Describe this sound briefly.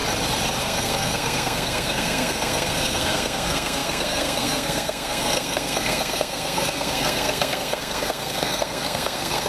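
Scania R470 truck's 12-litre straight-six diesel engine idling steadily, with a steady high whine over it.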